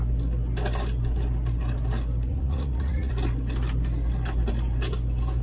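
Irregular light clicks and scrapes of a metal scissor-arm microphone boom stand being handled and adjusted at its joint and clamp, over a steady low hum.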